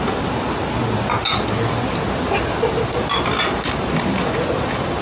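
Knife and metal tongs cutting into the crisp crackling skin of a whole roast suckling pig (babi guling): a few sharp crunches and clicks. The loudest comes about one and a half seconds in, and a pair follows a little after three seconds.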